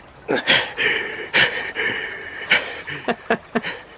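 Irregular footsteps of a barefoot man walking on grass, over a steady forest background sound.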